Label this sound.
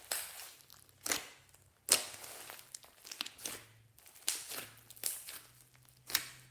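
slime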